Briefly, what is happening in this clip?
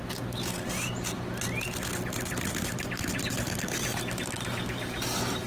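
Small birds chirping repeatedly.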